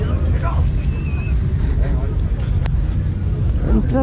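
Wind buffeting the microphone as a continuous low rumble, with people talking faintly nearby.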